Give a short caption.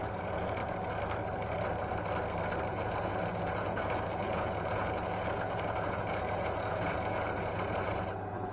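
Pillar drill motor switched on and running steadily, spinning a brake pipe fitting on a bolt in its chuck, with a file held against the spinning brass fitting to file the thread off.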